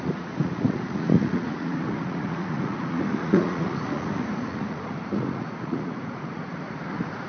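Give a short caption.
Vehicle crossing the Williamsburg Bridge.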